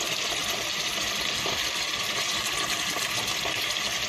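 Chopped vegetables sizzling in oil and butter in a stainless steel pot: a steady hiss with faint crackles as they cook down and release their water.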